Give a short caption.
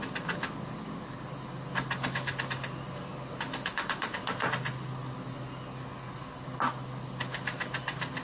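Chef's knife chopping on a plastic cutting board: scattered single knocks and several quick runs of rapid taps as the food is minced, over a low steady hum.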